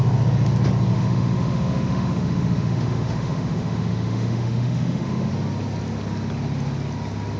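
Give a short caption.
An engine running steadily with a low, slightly wavering drone.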